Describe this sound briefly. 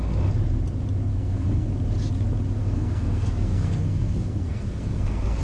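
Whale-watching boat's engine running steadily, a low rumble that does not change.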